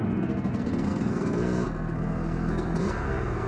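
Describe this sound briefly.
Yamaha YZ250 two-stroke dirt bike engine revving up and down repeatedly as it is ridden, rising and falling with the throttle.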